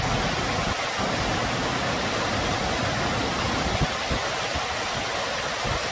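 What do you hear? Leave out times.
Waterfall: many thin streams of water falling down a mossy rock face and splashing onto the rocks below, a steady, even rush of water with little low rumble.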